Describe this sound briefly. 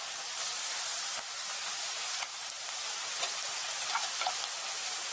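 Shredded cabbage and beef sizzling in hot oil in a nonstick pan while being stirred and tossed with silicone-tipped tongs and a spatula, a steady sizzle with frequent short scraping and tapping strokes.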